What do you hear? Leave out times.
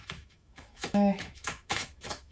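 Tarot cards being drawn from a handheld deck and flicked out, a series of sharp, irregularly spaced card clicks.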